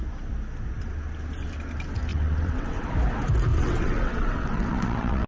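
Keys jangling over a steady low car hum, with a heavier low knock about three and a half seconds in.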